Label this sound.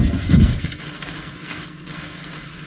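boat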